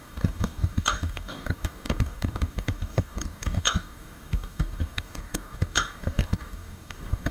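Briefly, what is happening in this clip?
Computer keyboard being typed on continuously through a touch-typing sentence drill: a fast, uneven run of key clicks and dull thumps.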